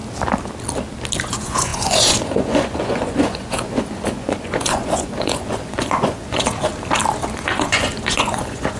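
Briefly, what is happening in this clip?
Biting and chewing a flaky pastry egg tart: the crisp crust crunches and crackles in many small bites.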